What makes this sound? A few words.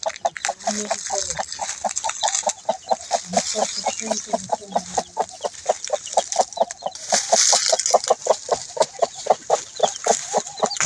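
hen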